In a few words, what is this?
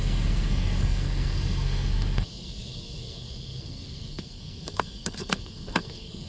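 mechanical drone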